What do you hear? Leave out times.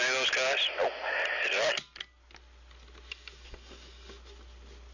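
A man talking in an old, noisy taped phone call, his voice thin and muffled.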